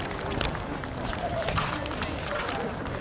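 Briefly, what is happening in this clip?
Open-air ambience: a low, uneven rumble of wind on the microphone, with faint distant voices and a few small clicks.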